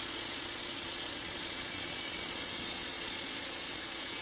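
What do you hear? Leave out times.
Homemade band sawmill running, its band blade cutting lengthwise through a birch log with a steady hiss.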